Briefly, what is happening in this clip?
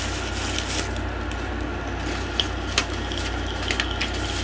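Rummaging through items while searching for a misplaced tape measure.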